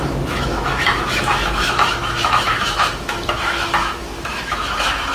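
A utensil stirring and scraping against the inside of a small stainless steel cup, with irregular clinks of the utensil on the metal, as the dough ingredients are mixed together.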